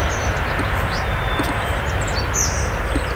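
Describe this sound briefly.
Birds chirping faintly, short high calls scattered all through, over a steady low outdoor hum.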